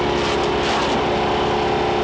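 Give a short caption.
Small gasoline engine of a wood chipper running steadily at speed while dead branches are fed into the hopper and chipped, its note shifting a couple of times as it is loaded.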